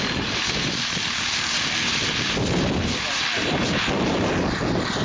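Radio-controlled scale model Bell LongRanger helicopter flying low, its engine and rotors running steadily, with a brief dip in loudness about two and a half seconds in.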